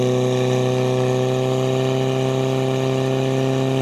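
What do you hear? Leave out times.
Portable fire pump engine running flat out at high revs, steady, driving water through the hose lines to the nozzles.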